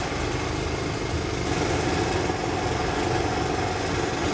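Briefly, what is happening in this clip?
Several jackhammers hammering concrete together in a continuous, loud racket.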